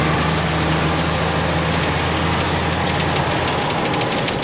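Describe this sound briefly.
Ford LT9000 truck's diesel engine running as it drives, heard from inside the cab as a steady low drone.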